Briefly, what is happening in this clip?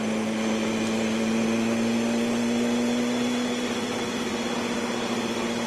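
Yamaha R1's inline-four engine running at steady, moderate revs.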